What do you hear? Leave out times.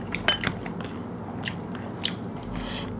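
Close-up chewing and biting of pork curry, with sharp wet mouth clicks and crunches.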